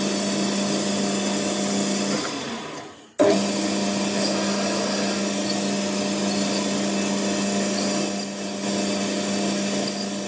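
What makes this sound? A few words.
lathe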